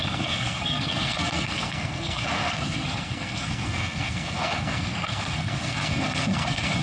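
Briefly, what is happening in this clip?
A herd of wild boar feeding: repeated grunting.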